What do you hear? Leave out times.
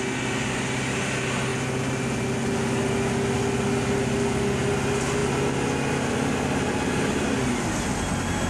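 Gillig Phantom transit bus under way, heard from inside.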